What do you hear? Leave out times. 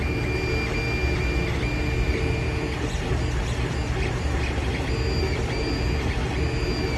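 Creality Ender 3 3D printer running a print: its stepper motors give a loud whine of high tones that cut in and out and shift pitch with each move of the head, over a steady low hum.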